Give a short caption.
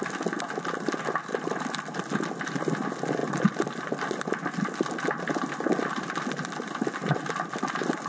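Underwater ambience of small rocks rolling and knocking across the sea floor as the current and tide move them.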